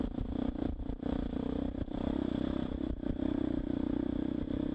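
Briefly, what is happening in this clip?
Enduro dirt bike engine running at low to middling revs, the note rising and falling with the throttle, with frequent knocks and clatter from the bike over a rough dirt trail.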